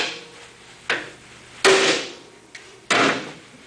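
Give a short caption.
A hammer striking the steel pin of an auto stow pin lock: a series of sharp metal-on-metal clanks.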